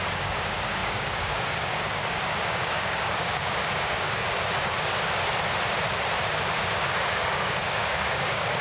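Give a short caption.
Steady rush of falling and churning whitewater at Box Canyon Falls, an unbroken noise with no rhythm.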